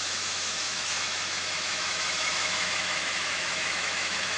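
Pickup truck engine idling steadily, with an even low hum under a hiss.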